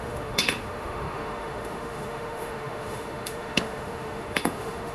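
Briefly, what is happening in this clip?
Hand hammer striking hot steel on an anvil while forging a dragon head. Each blow is sharp, with a short metallic ring.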